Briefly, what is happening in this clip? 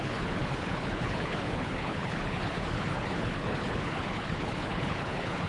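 Steady, unbroken rushing noise that does not change in level.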